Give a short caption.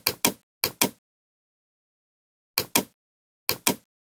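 Computer mouse button clicking about nineteen times, mostly in quick press-and-release pairs, in short bursts with silence between, as the scroll bar's down arrow is clicked to step a page down.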